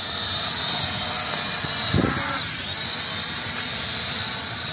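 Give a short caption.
Three E88 toy quadcopter drones flying together just after lift-off, their small propeller motors making a steady high-pitched whine over a whirring buzz.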